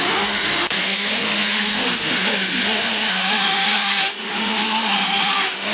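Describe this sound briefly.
Several 125 cc two-stroke motocross bikes racing on a dirt track, their engines revving up and down over one another as riders accelerate, shift and jump.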